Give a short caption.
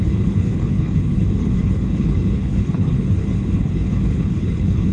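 Boeing 737-700 cabin noise in flight, heard from a forward window seat: a steady, low rumble of airflow and CFM56-7B engines with a faint hum.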